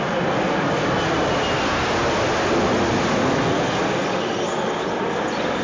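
Harrier jump jet hovering, its Rolls-Royce Pegasus vectored-thrust engine giving a loud, steady jet noise.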